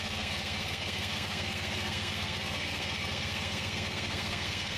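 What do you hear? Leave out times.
Large bandsaw mill running steadily: a constant low machine hum with a steady hiss on top.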